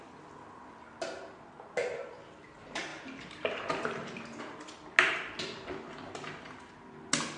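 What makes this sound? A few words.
toilet flush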